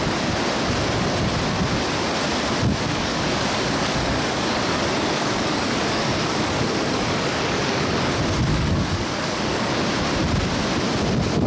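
Hurricane-force wind and heavy, wind-driven rain in a loud, unbroken rush, with gusts buffeting the microphone.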